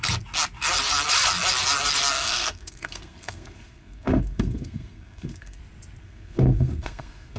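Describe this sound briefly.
Handling and screwdriving sounds from a new electrical receptacle being pressed into a wall box and screwed down: scattered clicks and several sharper knocks.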